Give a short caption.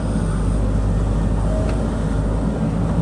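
JCB 3DX backhoe loader's diesel engine running steadily under load while the backhoe bucket digs and scrapes earth and stones, with scattered sharp knocks.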